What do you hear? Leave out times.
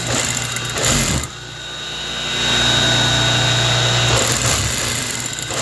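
Electric sewing machine stitching through navy woven fabric.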